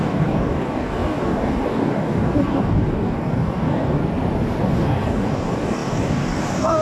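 Whitewater rushing and splashing around an inflatable raft as it runs a rapid, with wind buffeting the microphone. Near the end a pitched, rising sound comes in over the water noise.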